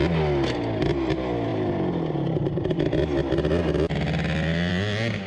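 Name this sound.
dirt bike engine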